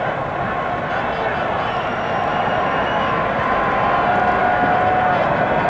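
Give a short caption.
Stadium crowd noise on an old television match broadcast: a steady din of many voices.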